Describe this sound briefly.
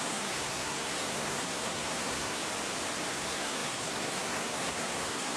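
Barron Falls in full flood: a steady, unbroken hissing rush of heavy water pouring over the falls.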